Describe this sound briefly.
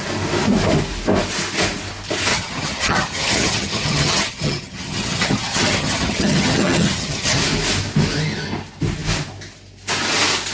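Margarine melting and starting to sizzle in a stainless steel pot, a faint hiss with fine crackle. Scattered knocks and clicks of kitchen handling sound over it, with a few heavier thuds.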